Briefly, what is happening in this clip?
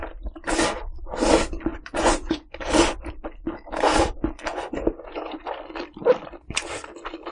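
Close-miked chewing and crunching of food.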